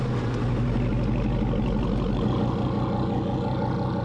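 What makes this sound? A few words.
car exhaust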